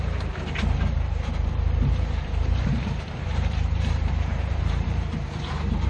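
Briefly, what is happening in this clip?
Jeep Wrangler JK crawling slowly over a rocky trail, heard from beneath the chassis: a steady low engine drone, with tyres grinding over stones and a few sharp knocks from rocks and suspension.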